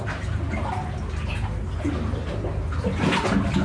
Saltdean, East Sussex, UK - Beneath the wave breaker rocks
This recording was made through a gap in the rocks, where the hollow spaces in between the rocks colour the sound.
(zoom H4n internal mics)
Brighton, The City of Brighton and Hove, UK, 8 April 2015